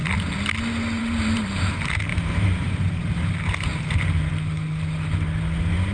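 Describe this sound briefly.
2001 Yamaha GP1200R jet ski's two-stroke triple engine running under way, its pitch climbing and dropping with the throttle, over a steady rush of spray and wind. A few sharp slaps come as the hull hits the chop.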